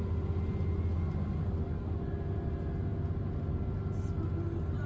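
Cummins ISCe diesel engine and drivetrain of a TransBus Trident double-decker bus running under way, heard from inside the passenger saloon: a steady deep drone with several fainter higher tones above it, and a light click about four seconds in.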